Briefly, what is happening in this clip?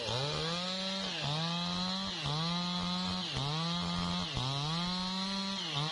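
New West 628 two-stroke chainsaw cutting through a teak log.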